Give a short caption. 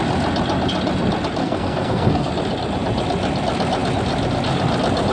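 2016 Cat D5K2 LGP crawler dozer's diesel engine running steadily as the dozer drives, with the steel tracks clanking.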